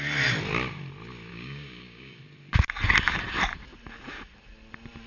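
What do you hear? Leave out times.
Enduro dirt bike approaching along a dirt track, its engine note rising and falling with the throttle and growing louder.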